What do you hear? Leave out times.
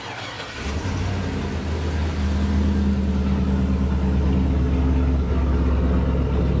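5.3 L LS V8 exhaust through Thrush Turbo mufflers and an H-pipe.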